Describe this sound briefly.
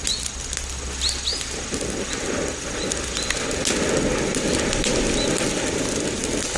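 A freshly lit heap of dry cut weeds starting to burn.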